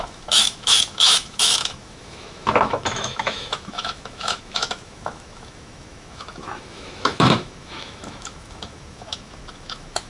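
Socket ratchet clicking in four short runs while undoing a 10 mm bolt, followed by scattered light clicks of tools and plastic parts and one sharper knock about seven seconds in.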